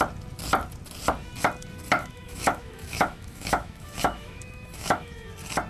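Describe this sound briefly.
Chef's knife slicing a white onion on a wooden cutting board.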